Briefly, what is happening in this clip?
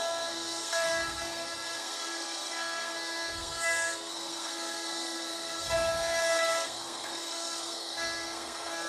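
DeWalt router running steadily with its bit cutting wood while the J-slot of a yarn bowl is routed in a jig.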